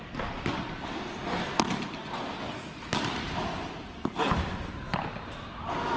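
Padel rally: the ball being struck by rackets and bouncing off the court and walls, heard as a string of sharp knocks and thuds at irregular intervals, often about a second apart.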